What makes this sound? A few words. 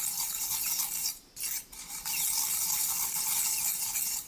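palette knife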